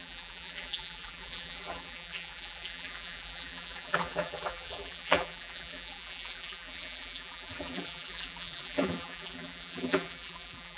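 Boneless beef short ribs sizzling steadily as they brown in a skillet, with a few scattered sharp taps and pops.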